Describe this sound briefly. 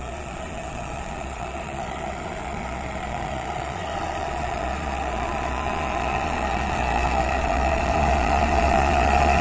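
Heavily loaded diesel truck engine running under load as the truck climbs a steep grade slowly.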